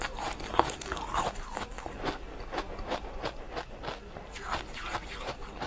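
Chewing a mouthful of frozen ice pop: irregular crisp cracks and crunches as the ice breaks between the teeth, the sharpest about half a second in.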